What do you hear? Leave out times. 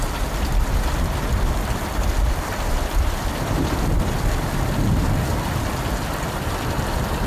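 Heavy rain falling steadily.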